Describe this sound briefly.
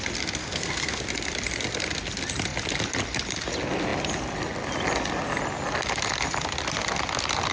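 City street ambience with traffic noise.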